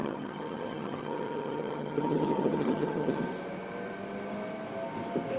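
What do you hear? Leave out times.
Fukuoka City Subway 1000N series train running, heard from inside the passenger car.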